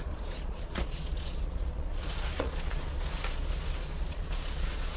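Plastic bubble wrap crinkling and rustling as packed items are handled and lifted out of a cardboard box, starting about two seconds in after a few light clicks, over a steady low hum.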